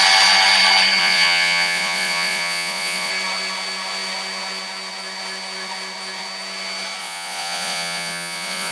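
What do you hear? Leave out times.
Electric random orbital sander with 240-grit paper on a teak deck.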